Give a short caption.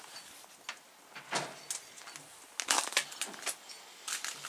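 Irregular crunching with scattered clicks and crackles, as of footsteps in snow.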